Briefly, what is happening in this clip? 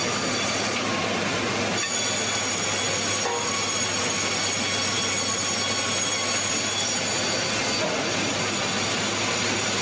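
Sawmill band saw and machinery running steadily: a dense, even noise with several high, steady whining tones over it.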